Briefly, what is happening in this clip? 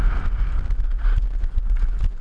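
Wind buffeting a helmet-mounted camera's microphone during a fast downhill mountain bike run, with a steady low rumble and the bike rattling and clattering over the dirt trail.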